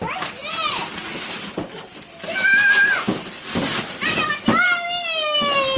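Young children's voices: a shout of "No!" at the start, a high held squeal about halfway through, and a long, slowly falling cry near the end.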